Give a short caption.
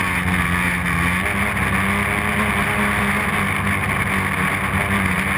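Homemade quadcopter's brushless motors and propellers whirring in flight, recorded close up from its own frame: a loud, steady drone whose pitch wavers a little as the throttle changes.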